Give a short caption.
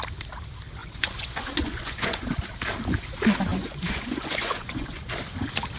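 Rustling and crackling of grass stalks being grabbed and pushed aside, with hands working in wet mud. Many scattered sharp crackles run throughout.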